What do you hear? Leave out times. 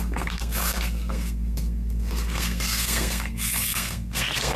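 Paper record sleeve and cardboard album jacket being handled: a series of soft rustles and slides.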